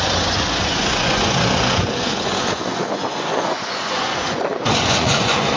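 Engine and road noise of a car driving through city traffic, heard from inside the car. The low rumble fades about two and a half seconds in and comes back abruptly about four and a half seconds in.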